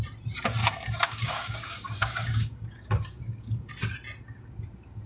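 Close-up eating sounds: someone biting and chewing a quesadilla, with irregular wet mouth clicks, denser and crackly for a couple of seconds after the bite.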